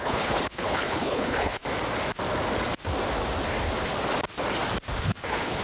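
Steady hiss of static from a wireless microphone that has lost its connection, cutting out to silence briefly about eight times.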